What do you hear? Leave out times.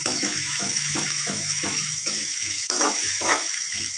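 Chopped onions sizzling in hot oil in an aluminium kadai, a steady hiss with light crackles.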